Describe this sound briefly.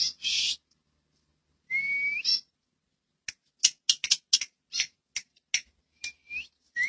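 Pet starling whistling and chattering: quick runs of short rising whistle notes, single upward-sweeping whistles, and bursts of sharp clicking calls in between.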